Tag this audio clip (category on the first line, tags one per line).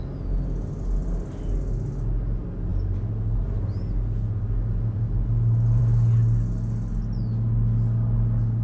Soundscapes > Indoors
biennale
bird
birds
drone
exhibition
field-recording
low-frequency
metal
metallic
museum
nature
rumbling
spring